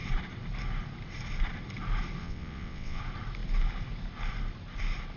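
Footsteps crunching through snow and dry grass stalks at a walking pace, about two steps a second, with wind rumbling on the microphone.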